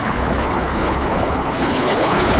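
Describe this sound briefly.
Ocean surf breaking and washing up the sand, a steady hiss of water.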